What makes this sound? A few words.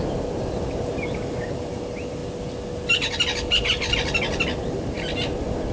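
lapwing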